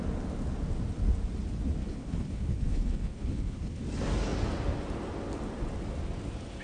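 Thunderstorm: steady rain over deep rolling thunder, with a louder surge about four seconds in. A high tone starts just at the end.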